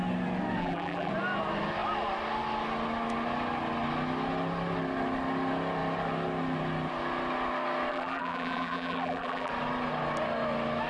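Pickup truck engine held at high revs as the truck churns through a deep mud pit, its pitch wavering a little as the tyres dig and slip. Spectators' voices call out over it, mostly in the second half.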